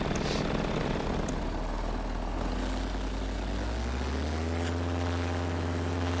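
Paramotor engine and propeller running steadily, then rising in pitch about three and a half seconds in and holding at a higher note as the throttle comes up for a launch run.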